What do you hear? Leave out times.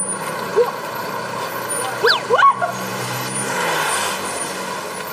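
Busy road traffic, with buses and other heavy vehicles running past steadily.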